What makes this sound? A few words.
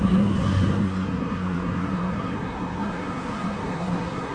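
motorcycle engine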